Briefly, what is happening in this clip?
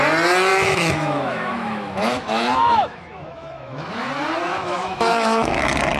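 Rally car engines revving hard, their pitch climbing and falling again and again with each gear change and lift as the cars pass on the stage.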